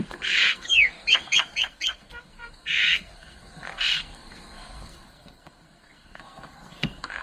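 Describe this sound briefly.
A flock of mynas feeding at a bird table, calling.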